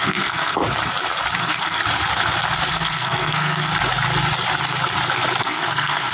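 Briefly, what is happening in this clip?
Watery chili-shallot spice paste bubbling and sizzling in a wok as it cooks down, a steady soft hiss.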